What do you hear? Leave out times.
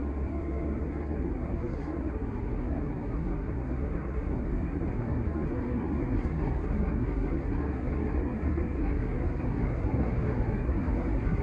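BMW 740d's straight-six diesel pulling under full acceleration, heard from inside the cabin.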